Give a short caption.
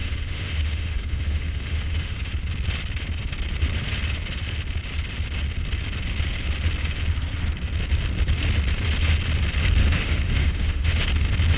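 Kawasaki Versys 1000 motorcycle riding at speed on a dirt road: a steady mix of engine and tyre noise with heavy wind rush on the microphone.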